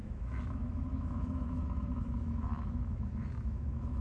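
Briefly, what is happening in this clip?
Bull American bison bellowing in the rut.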